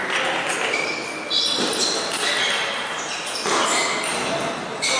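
Table tennis hall with several matches going: table tennis balls clicking off tables and bats at irregular moments, over voices talking in the hall.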